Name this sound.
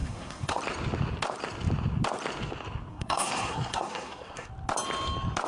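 pistol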